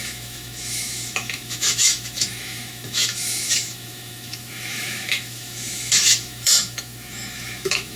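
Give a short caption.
Metal spoon clinking and scraping against a stainless steel stockpot while congealed fat is skimmed off cold soup: scattered light taps and soft scrapes.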